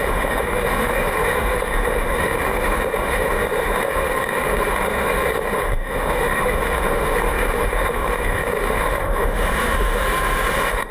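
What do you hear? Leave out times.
Giant Trance mountain bike rolling along pavement, heard from a camera clamped to its rear stay: a steady rush of wind and tyre noise with a few sharp knocks from the frame.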